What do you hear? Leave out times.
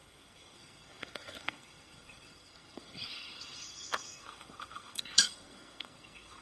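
Scraping and light knocking as a green coconut is handled and its husk picked open by hand.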